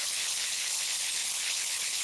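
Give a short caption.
Angle grinder with a cut-off disc cutting through the steel shell of an old water-heater tank: a steady, hissing grind with a faint motor whine underneath.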